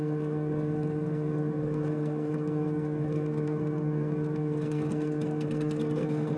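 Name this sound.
excavator engine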